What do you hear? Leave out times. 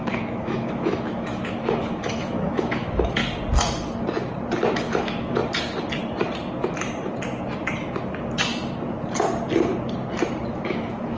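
A man chewing food with his mouth and picking at fried fish with his fingers on a stone plate.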